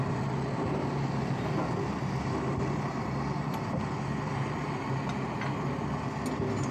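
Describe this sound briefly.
Low steady background rumble.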